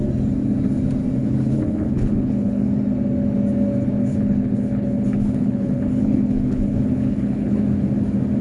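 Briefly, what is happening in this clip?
Kobelco SK250-8 excavator's diesel engine running steadily under load while the bucket digs wet sand and mud.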